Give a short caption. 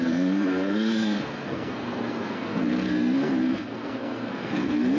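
Two-stroke dirt bike engine revving up and easing off several times under race riding.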